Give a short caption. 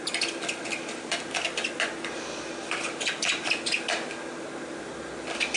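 A cat chewing a plastic drinking straw.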